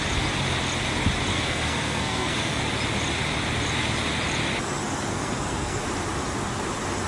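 Steady outdoor background rumble with a low hum and an even hiss; the hiss cuts off suddenly about four and a half seconds in, and there are a couple of faint clicks near the start.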